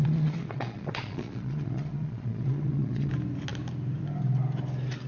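Folded paper collector's checklist being handled between the fingers, with a few sharp paper crinkles about a second in and light rustling after. A steady low hum runs underneath.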